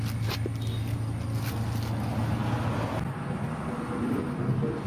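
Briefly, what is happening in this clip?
A motor engine runs with a steady low hum close by, while plastic bags rustle as an eel is handled and cut.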